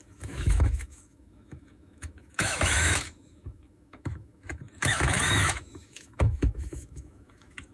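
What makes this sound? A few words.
power screwdriver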